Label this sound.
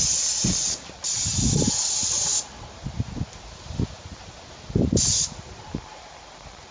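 paint sprayer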